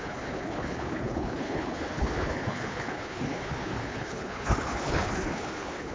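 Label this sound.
ocean waves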